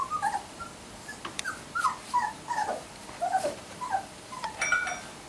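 Golden Retriever puppies whimpering and squeaking: a string of short, high, mostly falling cries, with a few light clicks among them.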